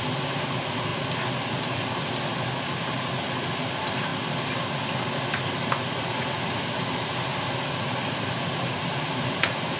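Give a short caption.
A slotted spoon stirring vegetables in a skillet, clicking against the pan a few times, over a steady fan-like hum and hiss.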